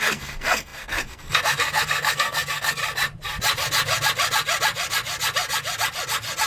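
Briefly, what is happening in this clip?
Wooden frame saw cutting into a square hardwood post to form a joint: quick back-and-forth sawing strokes, broken by three short pauses.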